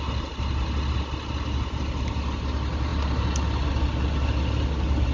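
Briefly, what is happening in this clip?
Steady low hum of an engine running at idle.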